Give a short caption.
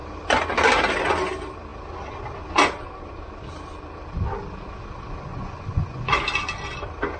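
Steel wheel-lift side rails knocking and scraping on the tarmac as they are set under a car's rear wheel: a run of irregular clanks with a couple of longer scrapes. An engine hums steadily underneath.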